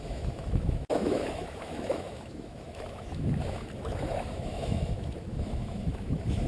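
Wind rumbling on the microphone, with water sloshing around a wading angler's legs; the sound drops out briefly about half a second in.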